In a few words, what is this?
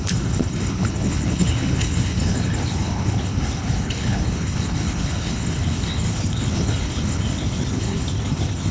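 insect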